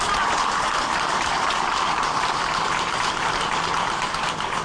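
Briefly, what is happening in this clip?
Audience applauding: a steady, dense clatter of many hands clapping.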